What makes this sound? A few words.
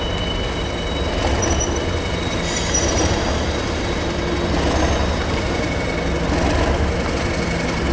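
diesel locomotive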